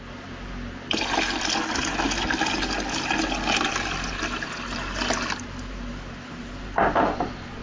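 Water poured into the evaporative cooler's water tank for about four seconds. About a second and a half later comes one loud knock, then two faint clicks.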